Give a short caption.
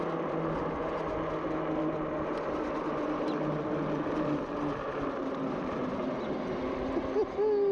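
Zugo electric bike riding along at a steady speed: a steady hum from its electric motor over tyre and wind noise.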